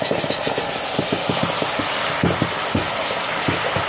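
Hot caramelized sugar sizzling and bubbling in a stainless steel pan just after cream has been poured in: a steady hiss with many irregular popping bubbles.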